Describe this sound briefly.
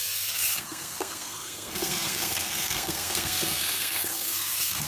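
Vacuum cleaner hose nozzle sucking dirt, dust and grit out of the bottom of a vacuum tub: a steady hiss of suction with scattered rattling clicks as bits of debris are pulled into the nozzle.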